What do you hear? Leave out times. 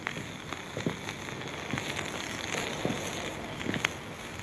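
Propane-fired melting furnace with brass heating in its crucible: scattered crackling and ticking over a steady hiss.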